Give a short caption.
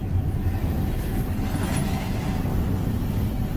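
Double-stack intermodal well cars of a freight train rolling past close by: a loud, steady rumble of steel wheels on the rails, with a few brief sharp clicks.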